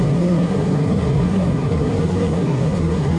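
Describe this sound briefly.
KiHa 40 diesel railcar's N-DMF13HZI six-cylinder diesel engine running steadily under load, heard from inside the car over the train's running rumble.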